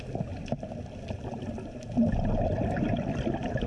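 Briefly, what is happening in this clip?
Scuba divers' exhaled air bubbling out of their regulators, heard underwater through a GoPro housing.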